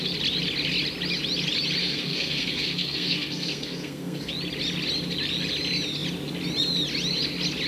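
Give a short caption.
Many birds chirping and singing together in a dense chorus of quick chirps and short whistled phrases, over a low steady hum.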